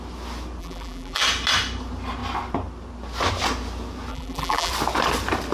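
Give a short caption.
Metal kitchen tongs clicking and clinking against a stainless steel tray while cooked pork ribs are handled.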